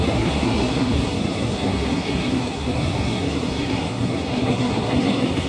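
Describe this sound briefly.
Container freight train hauled by an EF210 electric locomotive passing at speed.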